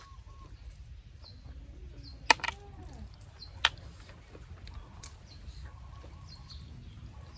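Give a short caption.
Close-up eating sounds.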